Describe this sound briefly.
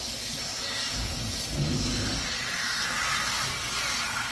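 Pull-down kitchen faucet sprayer running in a steady hiss, the water spraying through a child's hair and splashing into a stainless steel sink as shampoo is rinsed out.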